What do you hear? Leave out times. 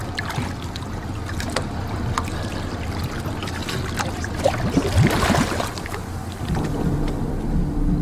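Sea water splashing and lapping around a diver at the surface.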